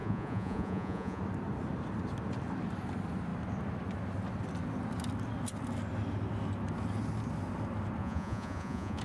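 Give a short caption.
Steady low engine hum in the background, with a few faint small clicks as a hand screwdriver works the plastic grille screws.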